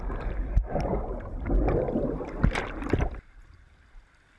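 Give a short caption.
Turbulent river water churning and bubbling loudly around a submerged waterproof action camera.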